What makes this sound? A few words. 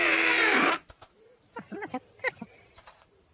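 toy trumpet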